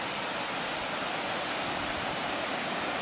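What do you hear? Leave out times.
Steady rush of ocean surf breaking on the beach.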